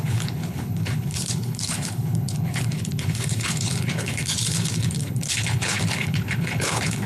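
Foil wrapper of a Donruss basketball card pack crinkling in the hands and being torn open, with irregular crackles and a sharp louder crackle near the end.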